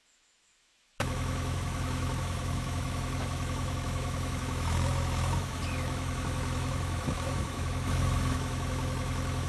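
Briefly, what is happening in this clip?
A few faint bird chirps.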